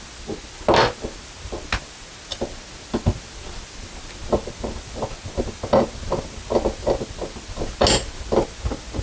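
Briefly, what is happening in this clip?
Small clicks and knocks of screws being started by hand with a screwdriver through a closet-rod bracket into drywall anchors, with a few louder knocks.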